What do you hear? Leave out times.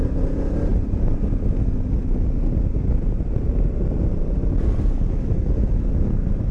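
Honda Africa Twin DCT's parallel-twin engine running at road speed, with heavy wind noise on the microphone.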